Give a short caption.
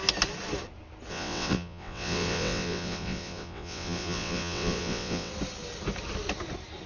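A small electric power driver whirring in several short bursts, each rising and falling in pitch, amid clicks and knocks of tool handling as screws are worked loose.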